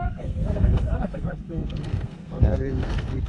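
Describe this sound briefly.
Steady low rumble of a small boat underway at trolling speed on open water, with men's voices talking over it in short stretches.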